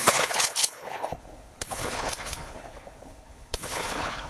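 12-gauge shotgun fired several times over a few seconds, the first shot right at the start and the others about one to two seconds apart, each a sharp loud blast.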